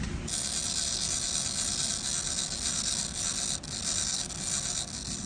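Small motor of a c. 1900 silver-plated automaton match safe whirring with a steady high-pitched buzz. It starts about half a second in, after a sharp click, and stops shortly before the end. The motor runs but the figures don't move: the mechanism needs adjustment.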